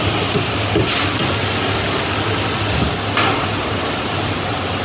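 Steady workshop background noise with a low hum, and a few short scraping sounds as the wooden baseboard is shifted against the drawer: a couple about a second in, and another about three and a half seconds in.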